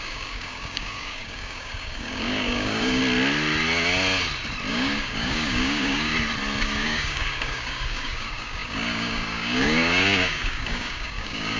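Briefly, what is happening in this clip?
KTM 250 EXC dirt bike engine revving up and dropping back in about four surges as the rider accelerates and backs off along the track, heard close from the bike-mounted camera over a steady rush of wind and road noise.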